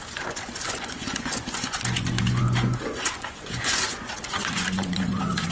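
Brown bear cubs climbing pine trunks: claws scraping and scratching on the bark in scattered clicks. Two low, drawn-out pitched sounds come in, one about two seconds in lasting about a second, and a longer one near the end.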